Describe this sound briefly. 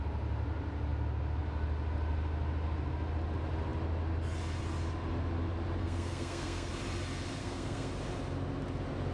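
V/Line N class diesel locomotive.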